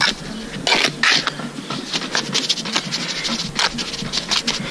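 Irregular scratchy clicks and taps, about a dozen short ones, the sharpest a little over a second in and just before four seconds in.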